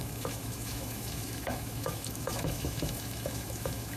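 Diced potatoes sizzling as they fry in oil in a pan, with a spatula stirring them and knocking against the pan at irregular moments.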